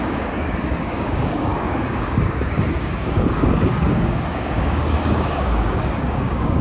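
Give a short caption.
City street traffic: road vehicles passing, with a steady low rumble of cars.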